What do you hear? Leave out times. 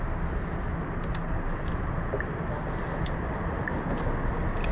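Hand tools clicking and clinking against the metal front hub of a Can-Am X3 UTV, scattered light metallic ticks over a steady low rumble.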